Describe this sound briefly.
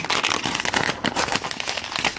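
Small plastic jewellery bag being handled and opened.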